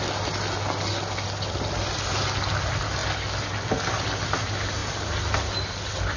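Moong dal halwa sizzling in ghee in a nonstick pan while a wooden spoon stirs and scrapes through it, a steady hiss with faint scattered ticks, as the dal takes up the sugar syrup.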